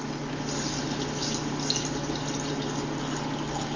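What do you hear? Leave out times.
Chicken stock pouring in a steady stream from a pot through a mesh strainer into a plastic pitcher in the sink, splashing as the pitcher fills.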